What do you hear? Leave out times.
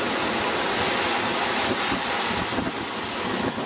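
Surf breaking and washing up the beach.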